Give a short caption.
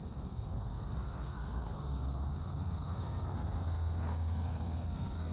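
A steady, high-pitched insect chorus that runs without a break.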